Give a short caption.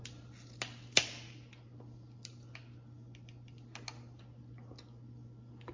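Seafood shells being cracked and peeled by hand: scattered small clicks and crackles of shell.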